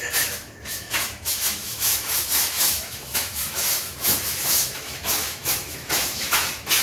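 Soft, irregular rustling and hissing, a few short bursts a second, over a low hum. Near the end a single steady held note begins.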